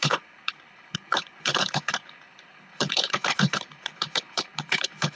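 Typing on a computer keyboard: irregular keystrokes, a few scattered ones at first, then a quicker run of them from about two and a half seconds in.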